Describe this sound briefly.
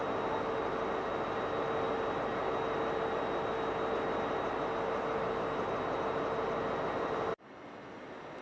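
Class 43 HST power car's diesel engine idling steadily at the platform, with a steady whine over the running.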